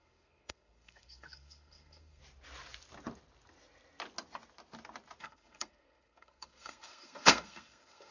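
A folding aluminium picnic table case being unclasped and opened: a sharp click about half a second in, scattered clicks and light handling noises of the metal frame, and one loud knock near the end, with a couple of smaller knocks after it.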